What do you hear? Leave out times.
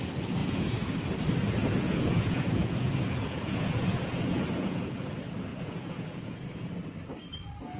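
A freight train of tank wagons rolling past at close range, its wheels rumbling loudly.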